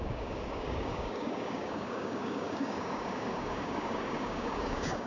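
Small stream flowing steadily with an even rushing sound, a low rumble underneath for about the first second, and one sharp click about five seconds in.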